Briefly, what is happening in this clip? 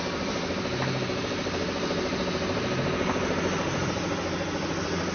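A machine's motor running steadily, an even hum with steady tones that does not rise, fall or stop.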